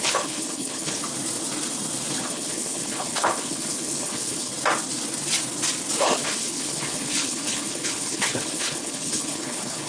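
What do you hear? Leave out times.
Steady sizzling of food frying in a pan, with scattered light clicks and taps of utensils against a bowl and dishes.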